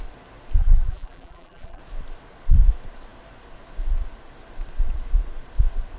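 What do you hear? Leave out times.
Computer mouse clicked repeatedly at an irregular pace while selecting items on screen, with low thuds among the clicks.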